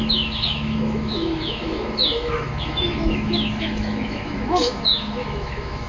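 Birds chirping over and over in short, high, falling chirps, with a steady low hum underneath.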